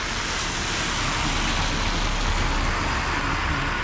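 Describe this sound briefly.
Car tyres hissing through water on a flooded road as a vehicle drives past.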